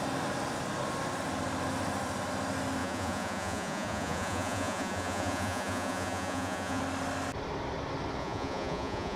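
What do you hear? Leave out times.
Heavy diesel engine of a Cat wheel loader running steadily under load while pushing and compacting maize silage on the clamp.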